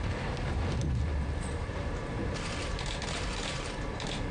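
Rapid bursts of many camera shutters clicking, starting about halfway through, with a low rumbling thump about a second in.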